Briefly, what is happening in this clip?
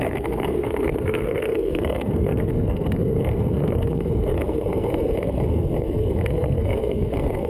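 Longboard wheels rolling fast on asphalt: a steady, loud rumble that runs on without a break.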